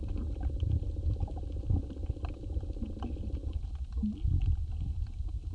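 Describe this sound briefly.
Underwater ambience picked up by a camera in a waterproof housing: low rumbling swells of water movement with scattered crackling clicks.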